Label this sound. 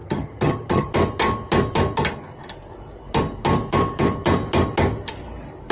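hammer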